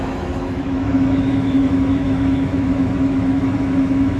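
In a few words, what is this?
monorail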